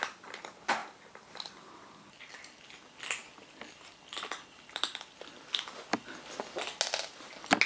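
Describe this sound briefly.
Blue British Shorthair kittens crunching dry kibble: irregular sharp crunches and clicks as they bite and chew.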